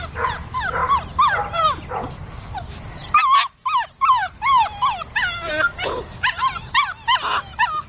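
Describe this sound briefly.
Seven-week-old German Shorthaired Pointer puppies whining and yipping in repeated bursts of high cries that rise and fall, some of them long drawn-out whines.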